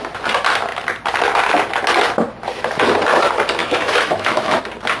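Rigid plastic action-figure packaging being worked open by hand: a dense, irregular run of crackles and sharp clicks.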